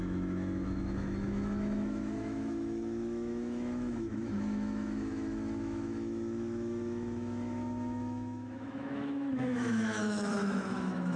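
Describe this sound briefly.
Lada 2102 race car's four-cylinder engine at high revs, heard from inside the cabin, its pitch dropping briefly and climbing again at each of several gear changes.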